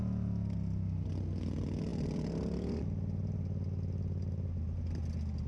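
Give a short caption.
Yamaha MT-07's parallel-twin engine through an SC Project aftermarket exhaust, heard from the rider's seat on the move.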